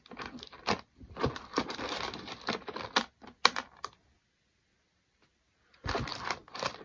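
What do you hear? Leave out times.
Hair and a hair elastic being handled close to the microphone.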